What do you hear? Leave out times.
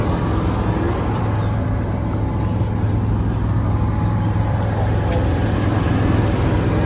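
A steady low engine hum with outdoor background noise, unchanging throughout.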